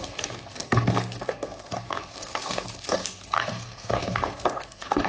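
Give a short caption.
Gift wrapping being handled and opened: irregular crinkling and rustling of paper, over a faint steady low hum.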